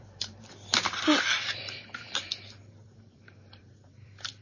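A set of small plastic stamps being picked up and handled: a rustle about a second in, then scattered light clicks as the plastic pieces knock together.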